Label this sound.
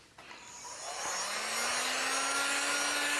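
heat gun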